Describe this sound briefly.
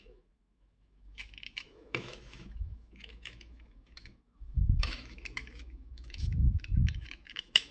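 Small plastic Disney princess dolls and their clip-on plastic dresses clicking and rattling as they are handled, with dresses pulled off and a doll pushed into a dress, in quick runs of clicks. A few dull thumps as pieces are set down on the table.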